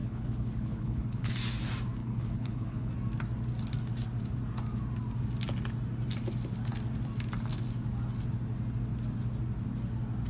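Hands breaking and crumbling a pressed-powder ball: soft crunching and crackling as it falls apart, with one louder crumble about a second in.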